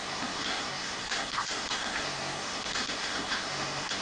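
Keys of a Casio fx-991DE X scientific calculator being pressed: a dozen or so faint, short clicks at an uneven pace.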